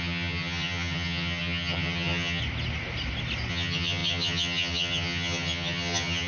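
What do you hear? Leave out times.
Young chicks peeping.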